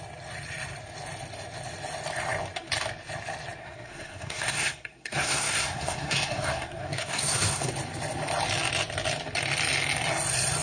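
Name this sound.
mixer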